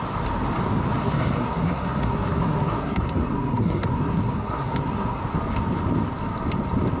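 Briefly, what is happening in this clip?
Wind buffeting and road vibration picked up by a handlebar-mounted GoPro Hero 2 on a moving bicycle: a loud, steady low rumble, with a faint steady tone above it.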